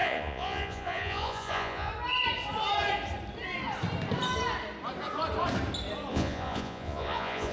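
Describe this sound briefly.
8.5-inch rubber dodgeballs thrown, striking and bouncing on a hardwood gym floor, several sharp smacks ringing in a large echoing hall, over players' overlapping shouts and calls.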